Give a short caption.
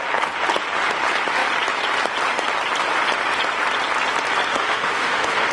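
An audience applauding steadily and at an even level for about half a minute, welcoming a speaker who has just been introduced.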